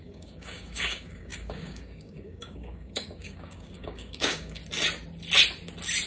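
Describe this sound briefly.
Close-miked eating of snow crab legs: chewing and mouth sounds, mixed with short crackly sounds as the meat is pulled from the shells by hand.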